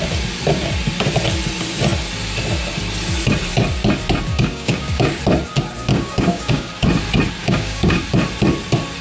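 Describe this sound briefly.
Wooden pestle pounding and crushing roasted peanuts in a bowl.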